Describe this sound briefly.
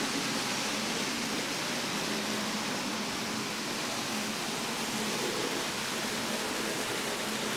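Minitrix N gauge model trains running on the layout: a steady rushing whir of their small electric motors and metal wheels on the track.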